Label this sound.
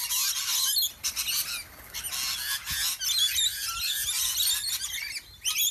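lorikeet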